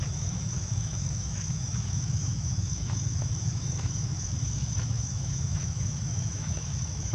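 Steady high-pitched insect chorus, one unbroken shrill tone, over a low rumble, with a few faint ticks scattered through.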